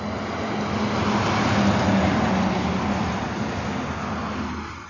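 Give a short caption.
A motor vehicle passing by.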